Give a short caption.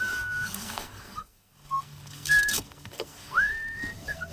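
Metal catches of an aluminium case snapping open with sharp clicks, three in all, as the lid is handled and opened. Short high whistling chirps sound in between.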